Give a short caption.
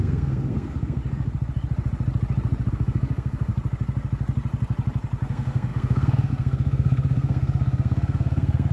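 TVS Ronin 225's single-cylinder engine running at a steady riding pace, heard from on the bike.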